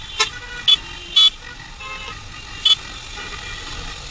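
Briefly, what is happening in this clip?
Vehicle horns honking in heavy traffic.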